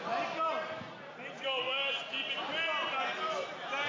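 Only speech: voices talking throughout, with no other sound standing out.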